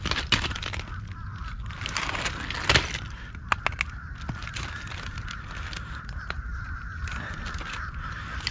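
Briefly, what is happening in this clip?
Oyster shells and rocks clicking and clattering as a hand turns over clumps on an exposed oyster bar.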